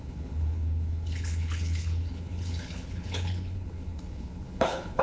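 Milk poured from a measuring cup into a blender jar, a steady splashing pour lasting a couple of seconds. Two short clunks follow near the end.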